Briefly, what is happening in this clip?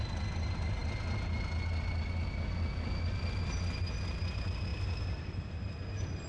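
Alco RS-1 diesel-electric locomotive, with its six-cylinder turbocharged engine, running with a freight train.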